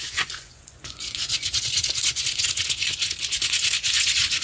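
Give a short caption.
Purple glue stick rubbed back and forth over the back of a paper card lying on a plastic bubble mailer.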